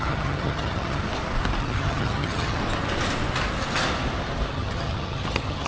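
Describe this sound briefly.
Street traffic.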